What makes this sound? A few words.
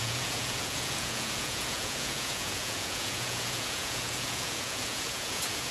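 rain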